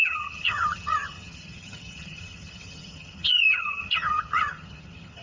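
A white parrot giving harsh calls in two bouts. Each bout is a loud screech falling in pitch, followed by two shorter calls.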